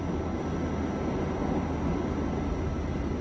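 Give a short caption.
R68A subway car heard from inside, its wheels and motors rumbling along the track and gradually quietening as the train slows into a station.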